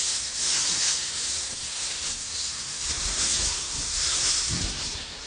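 Dry, dead ornamental grass rustling as it is pushed through and handled, with wind rumbling on the microphone.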